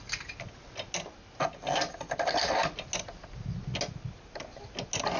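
Plastic gears and ratchet of a 3D-printed grasshopper escapement clock clicking and rattling while it is rewound. The escapement ticks roughly once a second, mixed with irregular ratchet clicks and a denser rattle about two to three seconds in.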